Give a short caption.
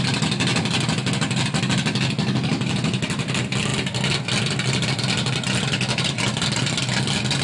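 Pickup truck's 496 big-block V8 running at low speed with a steady rumble.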